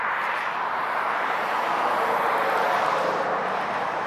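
A passing road vehicle: a steady rushing noise that swells to its loudest about three seconds in, with a faint low hum near the end.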